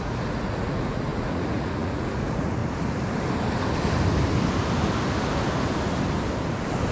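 Ocean surf breaking and foam washing through shallow water, growing a little louder about three and a half seconds in as a wave breaks close by.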